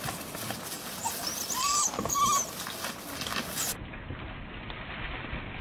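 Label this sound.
hare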